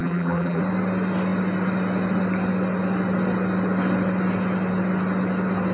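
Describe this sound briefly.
Hot air rework station blowing steadily, a fan hiss over a low hum, heating a phone's RAM chip to melt its solder so it can be lifted off the board.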